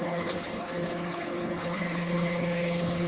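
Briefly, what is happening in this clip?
Hydraulic briquetting press compacting metal chips into briquettes.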